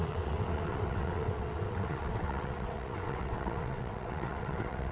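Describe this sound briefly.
Keikyu electric train pulling out of the station: a low rumble and wheel noise build up.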